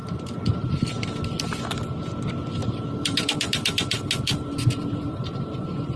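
A rapid run of about a dozen sharp ratchet clicks lasting just over a second, from a ratcheting fastener or tool worked by hand on the steel pipe frame of a greenhouse end wall.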